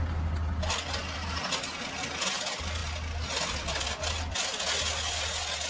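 Steel excavator track chain clattering and rattling link against link as a truck-mounted crane hoists it up off a pile of other chains. The clatter starts about a second in, over the steady low running of the crane truck's engine.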